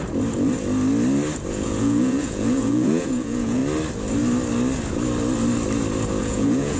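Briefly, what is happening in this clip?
Beta dirt bike engine under way on a loose trail, revving up and dropping back again and again as the throttle opens and closes.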